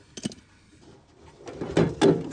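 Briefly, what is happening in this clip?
Hand tools and loose metal parts clinking, knocking and clattering as bolts and parts are worked off a compact tractor.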